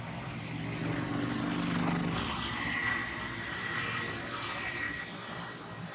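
Steady drone of a passing motor engine with a low hum, swelling to its loudest about one and a half seconds in and then fading. A thin, steady high whine sounds over it from about two and a half to four and a half seconds in.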